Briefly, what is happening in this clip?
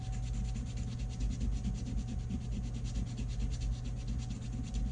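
220-grit sandpaper rubbed by hand over the Acraglas epoxy filling a chip in an antique revolver grip.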